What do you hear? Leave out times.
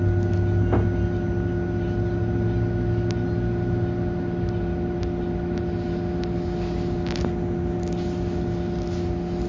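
MAN city bus driving, heard from on board.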